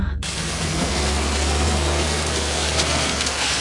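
Heavy rain falling steadily, starting about half a second in, with a low steady hum beneath it.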